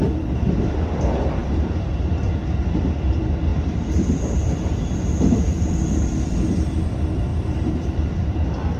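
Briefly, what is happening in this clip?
Electric passenger train running at speed, heard from inside the driver's cab: a steady rumble of wheels on rail with a scattering of short clacks over rail joints.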